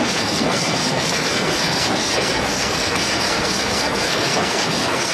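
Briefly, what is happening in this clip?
Steam locomotive running along the track, heard close to its driving wheels and rods: a steady rumble and clatter of wheels on rails with rapid fine clicking throughout.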